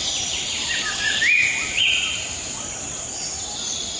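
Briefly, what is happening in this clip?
Several birds calling.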